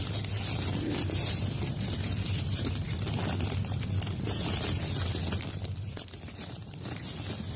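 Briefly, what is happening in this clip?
Clear plastic bag crinkling and dry grass rustling as the bag is handled and pierced by hand with thin sharpened palm-leaf-rib sticks; an irregular stream of small crackles.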